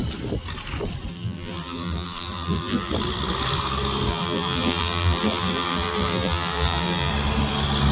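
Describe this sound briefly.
Kubota M6040 tractor's four-cylinder diesel engine running steadily under load while pulling a disc plow through paddy mud.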